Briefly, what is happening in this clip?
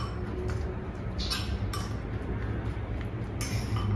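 A metal utensil clinking and scraping against a bowl in short, irregular strokes while stirring bread pieces into beaten egg.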